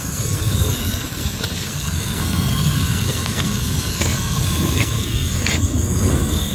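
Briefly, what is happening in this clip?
Small electric drivetrain of a 1/12-scale FMS Willys MB RC scaler whining as it drives over sand and dirt, with the tyres crunching, under a low rumble and hiss.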